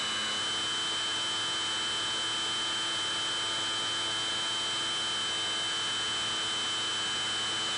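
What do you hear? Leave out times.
Electric motor and propeller of a Bixler 3 RC plane running at steady throttle under autopilot: a constant high whine of several steady pitches over a hiss.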